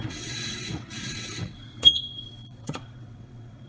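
Fire alarm control panel being reset: a sharp key click with a brief high beep about two seconds in, then a second click, over a steady electrical hum. Before them, about a second and a half of soft hissing noise.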